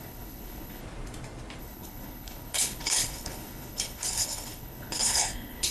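Bicycle chain clinking and rattling in short irregular bursts as it is handled and slipped off the chainring, starting about two and a half seconds in.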